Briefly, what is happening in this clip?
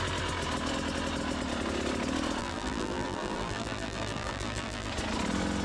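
KTM 300 EXC TBI single-cylinder two-stroke dirt bike engine revving up and dropping back again and again, under load as the bike is worked up a steep rocky climb.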